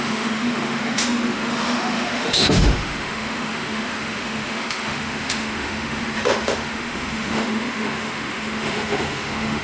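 Steady hum and hiss of room and recording noise, with a few light knocks and a louder double thump about two and a half seconds in.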